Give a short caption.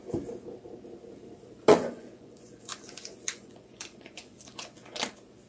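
Paper butter-stick wrappers being peeled and crinkled.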